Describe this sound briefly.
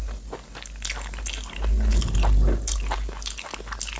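Close-miked eating: biting into and chewing a spiced chicken drumstick, with many sharp wet mouth clicks.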